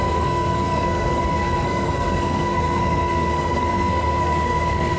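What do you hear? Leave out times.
Helicopter in flight, heard from inside a helicopter's cabin: a steady low rotor and engine rumble with a steady high turbine whine over it.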